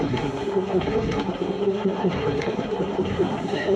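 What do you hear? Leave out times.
Starter motor of a Scania truck cranking the cold diesel engine in hard frost, with a steady whine over a rhythmic pulsing. The engine catches a little but does not start.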